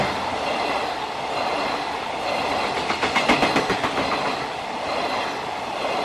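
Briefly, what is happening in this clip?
Freight train of flat wagons loaded with long rails, hauled by an EF210 electric locomotive, passing at close range.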